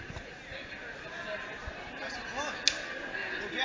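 Background chatter of many people in a large gym hall, with one sharp click or smack about three quarters of the way in.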